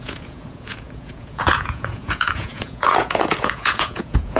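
Slime being squished and pulled apart between the hands, with soft squelches and then, about three seconds in, a quick run of crackling pops.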